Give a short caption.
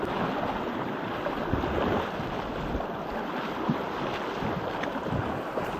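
River water rushing and splashing around a kayak's bow as it moves through a riffle.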